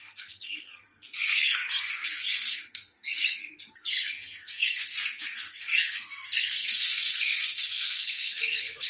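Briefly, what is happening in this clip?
Budgerigars chattering and chirping: long runs of rapid warbling broken by short pauses.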